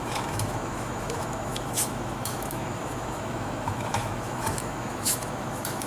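Electrical tape being torn and pressed onto an LED chip by hand: scattered short crackles and clicks over a steady background hiss.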